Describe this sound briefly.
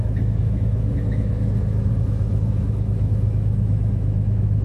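Truck engine droning steadily, heard inside the cab while cruising on the highway, with road noise underneath.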